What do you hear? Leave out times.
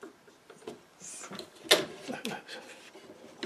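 Handling noise on a painting board: scattered clicks and rubbing as bulldog clips and the paper are adjusted and pulled tight.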